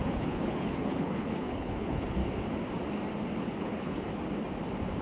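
Storm wind gusting up to about 60 mph, rushing through bare trees and buffeting the microphone in a loud, steady rush.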